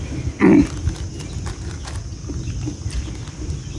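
One short, loud throaty sound from a person eating, about half a second in, grunt- or burp-like. Faint scattered clicks of chewing and handling follow.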